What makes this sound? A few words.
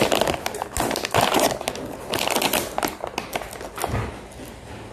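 packaging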